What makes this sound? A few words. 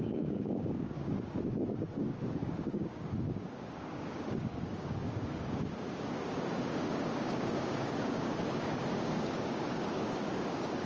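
wind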